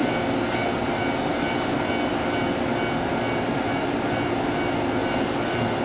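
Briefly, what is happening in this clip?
Shinano Railway 115 series electric train humming steadily while stopped at the platform.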